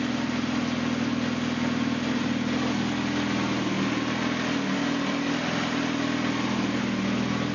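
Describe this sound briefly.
Kawasaki ZX-14 motorcycle's inline-four engine running through a Brock's CT single full titanium exhaust with carbon tip.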